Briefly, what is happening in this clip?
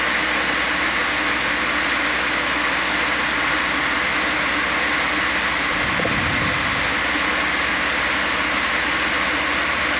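Steady hiss of an open control-room audio feed with a faint high whine.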